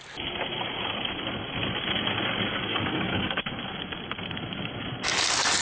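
Brushless RC truck driving and drifting on loose gravel: a steady rattle of tyres crunching and stones spraying. A short, much louder rush comes about five seconds in as it passes close.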